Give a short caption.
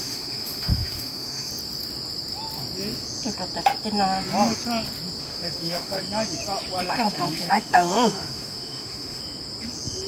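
Night crickets trilling steadily in a continuous high-pitched chorus with a regular pulse.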